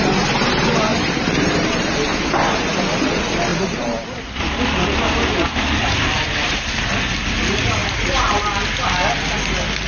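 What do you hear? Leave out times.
Market kiosks burning in a large fire: a steady rushing crackle with a few sharp cracks, under people's voices calling and talking.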